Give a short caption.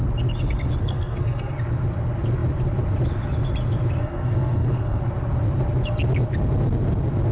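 Bald eagles giving alert calls.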